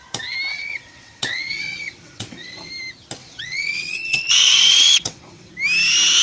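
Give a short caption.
Young black-winged kite calling.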